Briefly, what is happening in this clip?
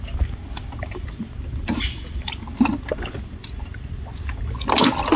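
Scattered knocks and clatter of handling in a small fishing boat over a low steady rumble.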